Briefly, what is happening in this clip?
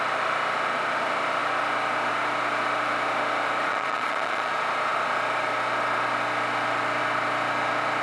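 R179 subway train standing at a platform, its on-board equipment giving a steady hum made of several steady tones.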